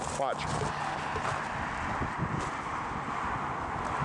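Steady hiss of road traffic from a nearby roadway, even in level throughout.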